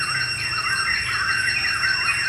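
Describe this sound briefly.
Forest ambience.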